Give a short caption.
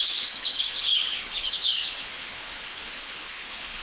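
Small songbirds chirping and trilling almost without pause, high and fairly faint, over a light steady hiss of outdoor ambience.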